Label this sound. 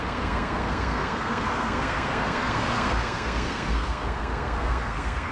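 wind noise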